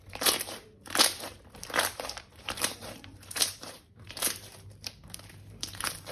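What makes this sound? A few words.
slime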